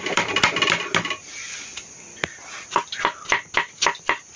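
Kitchen knife chopping fresh ginger on a thick round wooden chopping block. A quick run of chops, a pause of about a second and a half with one lone stroke, then steady chopping at about four strokes a second.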